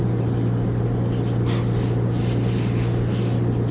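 Steady low hum of shop room tone, with a few faint soft rustles about halfway through.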